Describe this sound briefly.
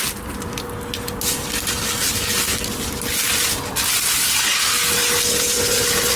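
Calcified seaweed granules poured from a plastic bag into a bucket of compost.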